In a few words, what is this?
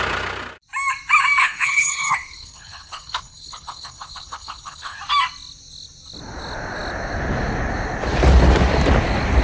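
chicken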